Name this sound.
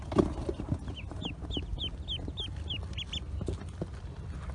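duckling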